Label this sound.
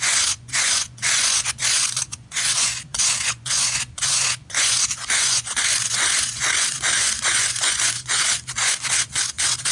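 floral foam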